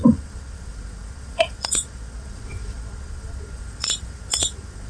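Computer mouse button clicks: a few short, sharp clicks in pairs, about two seconds apart, with quiet between.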